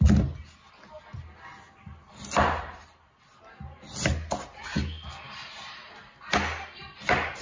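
Large kitchen knife slicing through a raw beetroot and striking a wooden cutting board, about six separate chops at uneven intervals.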